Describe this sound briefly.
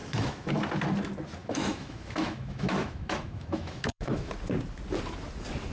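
A house door being unlatched and pulled open.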